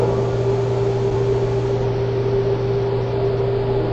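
A steady low hum with a constant higher-pitched tone over an even hiss, unchanging throughout.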